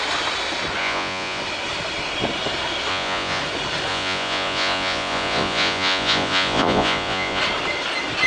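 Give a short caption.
Freight train container wagons rolling past: a steady rumble of steel wheels on rail, with clicks as the wheels cross rail joints.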